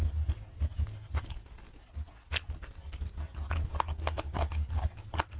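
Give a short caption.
Close-miked chewing and biting of a mouthful of food eaten by hand, with many small wet clicks and crunches throughout.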